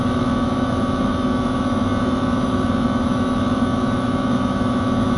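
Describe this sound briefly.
Low, steady electrical hum with faint hiss, unchanging throughout, with no other sound.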